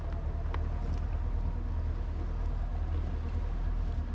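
Steady low rumble of a small fishing boat on open water, with a few faint ticks in the first second.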